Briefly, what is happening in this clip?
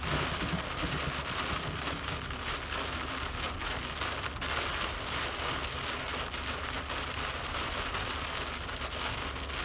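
Heavy rain pelting a moving car's windshield and roof, heard from inside the cabin, over a steady low rumble of the car and its tyres on the flooded highway.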